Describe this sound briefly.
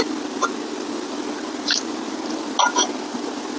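Metal ladle clinking a few times against a stainless steel soup pot as soup is scooped and poured over noodles, with soft wet splashes.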